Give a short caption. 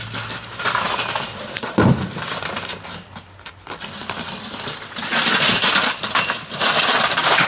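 A deer caught in a soccer net thrashing and dragging the net and its goal poles over pavement and dirt: repeated scraping and clattering.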